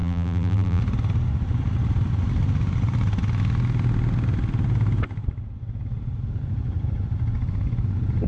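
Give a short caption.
Motorcycle engine running steadily on the move.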